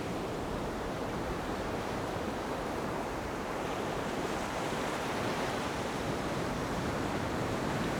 Big waves, sound of the waves
Zoom H4n+Rode NT4(soundmap 20120711-12 )